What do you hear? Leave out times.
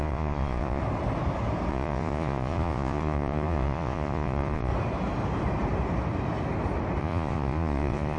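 Freight cars rolling across a steel trestle bridge: a steady, even rumble of wheels on rails that neither rises nor falls.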